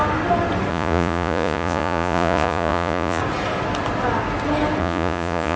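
Dining-room background of indistinct, low voices, with scattered light clicks and clinks of cutlery and dishes.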